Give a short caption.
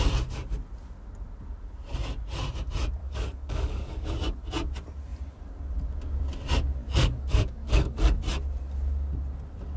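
Stanley knife blade cutting into plasterboard: repeated short scraping strokes along the cut line, coming in runs of quick strokes with pauses between.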